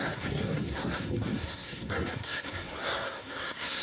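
Rustling and scattered thumps from a phone being handled on the move, with indistinct voices.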